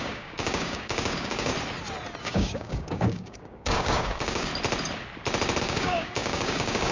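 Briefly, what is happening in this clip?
A gunfight.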